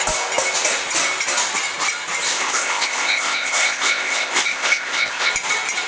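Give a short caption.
Many steel plates being beaten with spoons across neighbouring balconies: a dense, continuous metallic clatter, with a steady high ringing note running through it.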